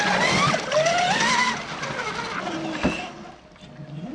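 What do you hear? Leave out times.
Radio-controlled scale crawler's brushed electric motor and SCX10 transmission whining, the pitch rising and falling with the throttle as it drives through a shallow creek, with water splashing.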